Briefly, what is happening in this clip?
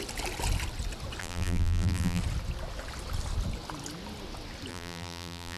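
Shallow water splashing and sloshing around a landing net as a hooked crucian carp is brought to the surface and netted.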